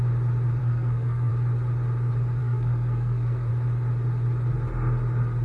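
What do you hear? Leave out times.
Tow truck's engine idling, heard as a steady low hum.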